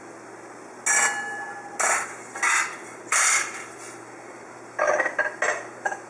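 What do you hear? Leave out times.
Stainless-steel parts of a Breville 800CPXL citrus press clanking as they are handled and fitted together.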